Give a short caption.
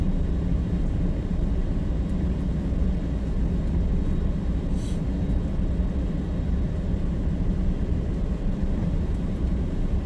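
GMC Yukon SUV driving slowly along a snow-covered track, heard from inside the cab: a steady low rumble of engine and road noise.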